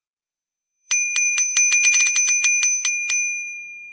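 Bicycle bell rung in a quick trill of about a dozen strikes starting about a second in, then left to ring out and fade.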